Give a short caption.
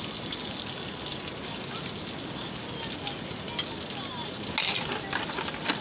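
Food sizzling in a small skillet over a charcoal fire, a steady fine hiss.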